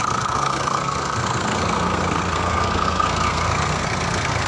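Mitsubishi 6D14-3A inline-six diesel engine idling steadily, with an even diesel clatter.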